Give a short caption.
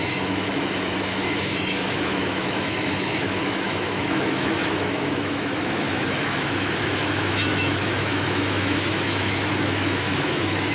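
Dual-shaft metal swarf shredder running: a steady, even mechanical grinding noise with a low hum underneath.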